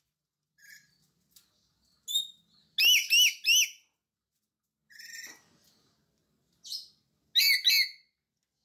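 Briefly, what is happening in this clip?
Black-capped lory (Lorius lory) calling.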